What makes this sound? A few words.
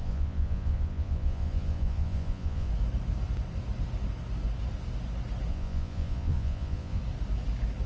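rumble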